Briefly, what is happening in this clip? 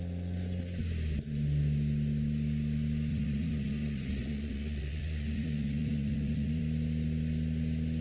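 2015 Subaru WRX's turbocharged flat-four with a muffler-delete axle-back exhaust, driving on the road.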